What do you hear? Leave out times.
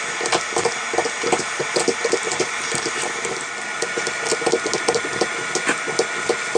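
Small hand tools clicking and scraping against a phone's cracked glass back in quick, irregular strokes, over a steady hum.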